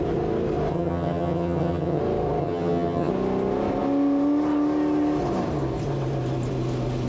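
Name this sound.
race car engine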